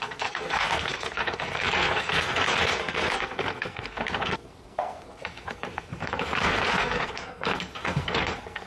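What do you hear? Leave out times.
Rustling and knocking of things being handled by hand: a fabric storage box being folded and children's shoes being put into a paper shopping bag. It comes in irregular spells of rustling with sharp knocks, with short quiet gaps between.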